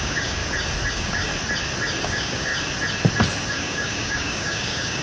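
Forest insects calling in a steady chorus, with a high hiss that pulses about three times a second over a steady thin whine. A couple of sharp knocks come close together a little under three and a half seconds in.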